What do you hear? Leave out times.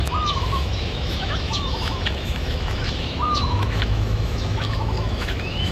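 Birds calling outdoors: one repeats a short call over and over, with other chirps scattered above it, over a steady low rumble.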